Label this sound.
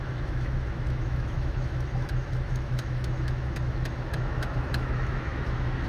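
engine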